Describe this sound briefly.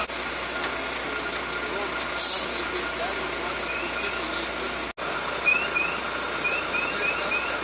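Steady running of an idling heavy vehicle's engine.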